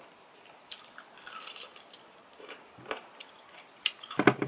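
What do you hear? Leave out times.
Eating at a table.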